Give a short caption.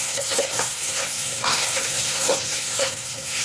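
Diced squid sizzling in a hot oiled wok while a steel wok spatula stir-fries it.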